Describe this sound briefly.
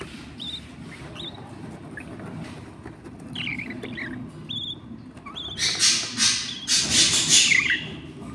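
Budgerigars chirping.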